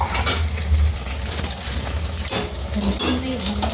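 Metal kitchen utensils clinking against a kadai and steel bowls, with a few sharp clacks about two and a half and three seconds in. Beneath them is a faint sizzle of aloo chops deep-frying in oil and a steady low hum.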